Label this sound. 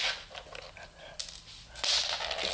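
sticky tape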